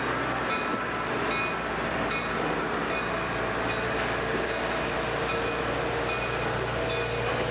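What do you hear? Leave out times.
A Trackmobile railcar mover's engine running as it hauls covered hopper cars past, with the cars' wheels rolling on the rails.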